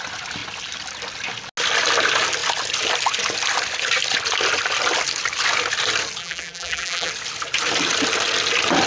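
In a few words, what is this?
running water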